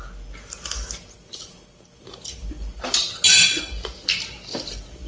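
Chewing and wet mouth noises while eating by hand, with small scattered clicks and a brief louder mouth smack about three seconds in.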